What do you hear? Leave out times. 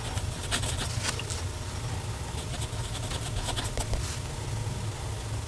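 Steel nib of a TWSBI ECO fountain pen scratching faintly across Clairefontaine paper in short cursive strokes, with gaps where the pen lifts between words.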